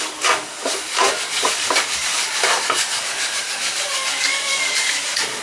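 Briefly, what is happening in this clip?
Wooden spatula stirring and scraping a dry, crumbly mix of semolina and ground dry dates being roasted in ghee in a nonstick pan, with irregular knocks of the spatula against the pan.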